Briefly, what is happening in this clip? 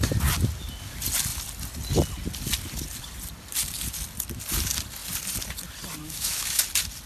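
Handling noise and rustling close to a phone's microphone.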